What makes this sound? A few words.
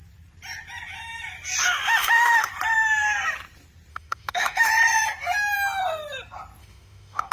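rooster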